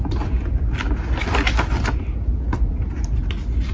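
Pages of a paperback picture book being flipped and handled: soft paper rustles and light, irregular ticks, faint over a low room hum.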